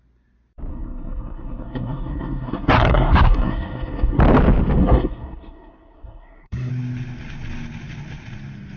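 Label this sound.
vehicle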